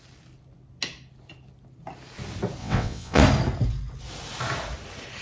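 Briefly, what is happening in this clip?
Kitchen handling sounds.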